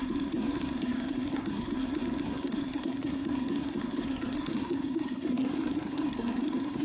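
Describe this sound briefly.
Off-road motorcycle engine running at low revs while riding a downhill singletrack.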